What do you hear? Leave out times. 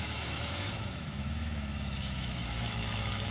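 Mitsubishi L300 pickup's diesel engine revved hard again and again, its pitch rising and falling, as it is forced at full load to climb a muddy slope with a cassava load.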